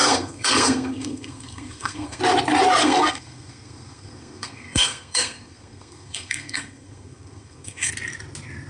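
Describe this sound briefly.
A spatula stirring and scraping food around a hot wok, with frying sizzle. It starts as a quiet sizzle with one short louder swell.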